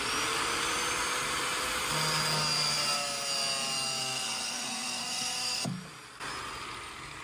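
Corded angle grinder with a cutoff wheel cutting through vinyl-coated stainless-steel lifeline wire. Its whine sags slowly in pitch under load and drops off sharply about five and a half seconds in, followed by a quieter sound that fades away.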